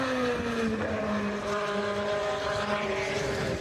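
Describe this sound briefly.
Endurance race cars passing at high speed.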